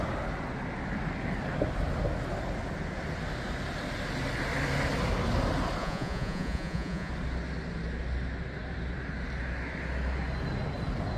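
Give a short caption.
Street traffic: passing motor vehicles with a steady low engine rumble that swells and fades as they go by.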